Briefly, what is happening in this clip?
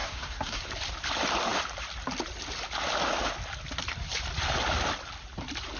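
Muddy ditch water being bailed out with a plastic bucket.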